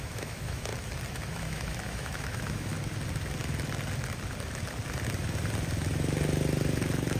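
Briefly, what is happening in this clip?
Steady rain falling, with a constant patter of drops.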